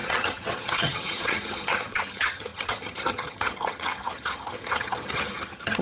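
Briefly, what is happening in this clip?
Close-miked biting and wet chewing of sauced grilled chicken skewer meat, with many small mouth clicks and smacks.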